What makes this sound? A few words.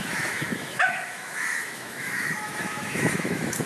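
crow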